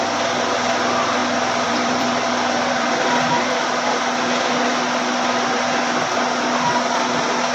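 Vacuum cleaner running steadily: an even rush of air over a constant motor hum, starting abruptly.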